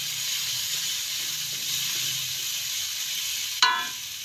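Spice paste with salam and kaffir lime leaves frying steadily in an aluminium wok while a wooden spatula stirs it, with a continuous sizzle. Near the end comes one sharp knock that rings briefly.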